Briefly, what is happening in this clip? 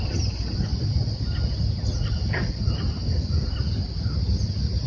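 Outdoor ambience of insects trilling in a steady high drone, with a few brief bird chirps over a low rumble.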